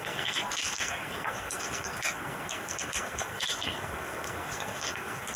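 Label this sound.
chewing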